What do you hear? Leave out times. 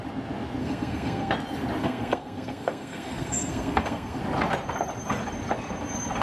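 Hankai Tramway type 700 streetcar rolling past close by through a track junction, its wheels knocking again and again over the rail joints and crossings, with a few brief high-pitched wheel squeals.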